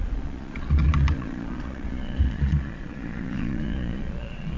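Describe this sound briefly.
Computer keyboard keystrokes and mouse clicks: a few scattered clicks, some with a dull thud, over a steady low hum.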